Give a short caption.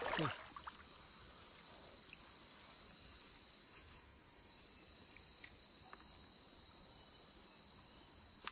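Steady, loud chorus of insects: one unbroken high-pitched buzzing drone that holds the same pitch throughout.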